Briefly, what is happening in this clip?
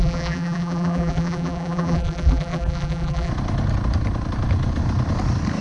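Motocross bike engines running.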